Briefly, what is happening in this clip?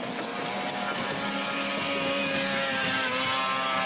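Several 15 hp outboard motors on racing longboats running together, a loud steady drone whose pitch wavers up and down.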